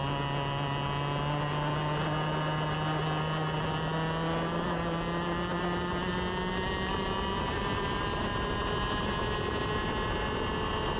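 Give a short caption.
TaG kart's 125 cc two-stroke single-cylinder engine running at high revs.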